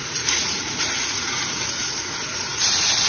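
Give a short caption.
Cluster bean and onion masala fry sizzling in a metal pan on the gas, with a metal spatula stirring and scraping through it in scattered clicks.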